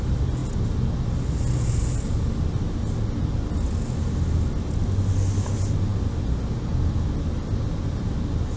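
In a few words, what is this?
marker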